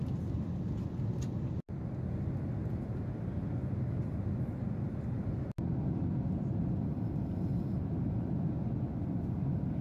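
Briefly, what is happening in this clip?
Steady low rumble of airliner cabin noise inside an Airbus A380, engines and airflow, in several spliced clips with a brief dropout at each cut.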